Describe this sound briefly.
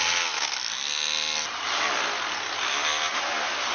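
Electric rotary hammer running in chisel mode, chipping away a concrete ledge at the base of a wall. The motor's steady whine sags and recovers a few times as the bit bites into the concrete.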